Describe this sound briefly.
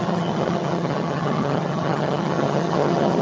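Muse 3D CO2 laser engraver running a raster engraving job.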